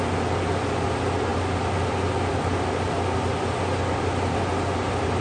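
Steady low hum with an even hiss, unchanging and with no distinct knocks or clicks.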